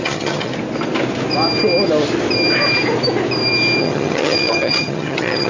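Electric shopping cart's warning beeper giving short steady beeps about once a second, over chatter.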